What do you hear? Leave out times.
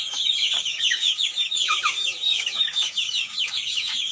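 A coop of young kampung chickens peeping and cheeping continuously, many high-pitched calls overlapping.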